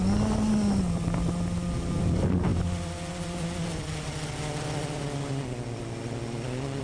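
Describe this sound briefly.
Blade 350 QX quadcopter's four electric motors and propellers buzzing, heard up close from the onboard camera in flight. The pitch shifts as the throttle changes.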